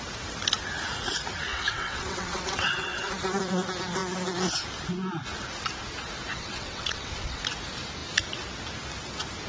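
A flying insect buzzes close by for a few seconds in the middle, with a few light clicks of chopsticks against a metal cup as noodles are eaten.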